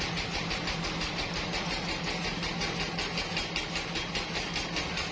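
Large vertical band sawmill running, with a steady low hum and a fast, even mechanical pulsing, as a hardwood log on the rail carriage is fed into the blade.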